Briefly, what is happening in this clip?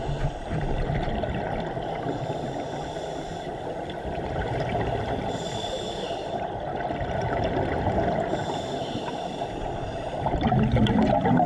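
Muffled underwater bubbling and rushing from scuba divers' regulator exhaust bubbles, heard through an underwater camera housing, with several louder surges of bubbles.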